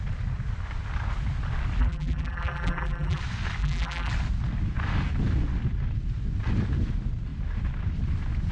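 Wind buffeting the microphone at skiing speed, a steady low rumble, with the hiss and scrape of ski edges carving across packed snow in pulses about once a second, one for each short turn.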